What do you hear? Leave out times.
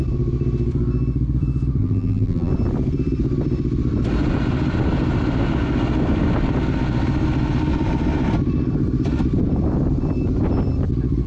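Quad (ATV) engine idling steadily.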